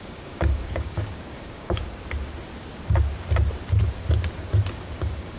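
About a dozen irregular knocks and taps on a wooden nest box as barn owl chicks shuffle and step about on its wood-shaving floor. Each knock is a dull thump with a light click, the loudest about half a second in and several closer together in the second half.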